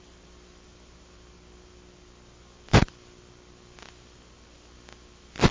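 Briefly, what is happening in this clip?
Steady hiss of an analog FPV video receiver's audio channel, with a faint hum.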